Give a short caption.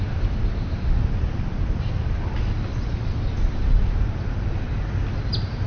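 Outdoor ambience: a steady low rumble with a few faint, short high chirps.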